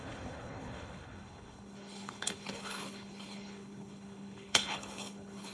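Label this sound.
spoon and pot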